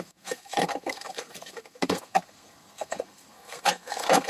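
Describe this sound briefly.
Hard plastic basket lid and handle being handled: scattered clicks, taps and knocks of plastic on plastic with quiet gaps between.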